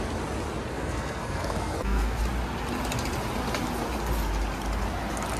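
Steady city street traffic noise of passing road vehicles, with a deep rumble that strengthens about two seconds in.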